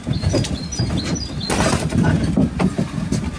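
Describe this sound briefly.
Boxing gloves landing punches, and feet moving on wooden decking, during sparring: a run of sharp thuds at irregular intervals.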